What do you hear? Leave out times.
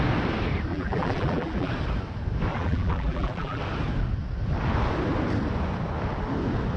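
Rushing wind noise on the microphone of a camera mounted on a hang glider in flight, a steady loud roar of airflow.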